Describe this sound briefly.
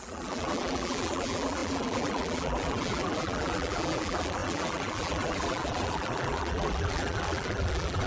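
Leaf blower running steadily, with a broad rush of air from its tube as it blows grass clippings.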